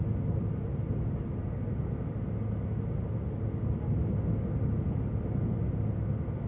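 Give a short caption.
Cabin noise of a CRJ1000 regional jet climbing after takeoff: a steady drone of its rear-mounted turbofan engines and rushing air, with a steady low hum running under it.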